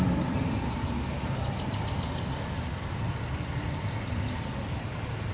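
Steady low rumble of street traffic, with a short run of faint quick ticks about one and a half seconds in.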